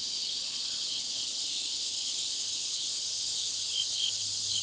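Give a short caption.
Crickets chirping at night.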